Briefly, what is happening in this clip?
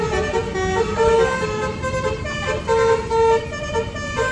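A bus's multi-tone telolet horn plays a quick tune of short, steady notes that jump between pitches, over the low rumble of the bus's engine.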